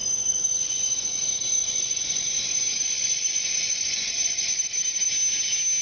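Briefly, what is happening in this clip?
W7 series Shinkansen train braking into the platform and coming to a stop. A whine falls in pitch as it slows.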